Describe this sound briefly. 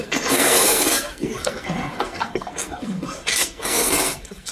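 Close-miked eating sounds: noodles slurped in several short loud bursts, with chewing and mouth noises between.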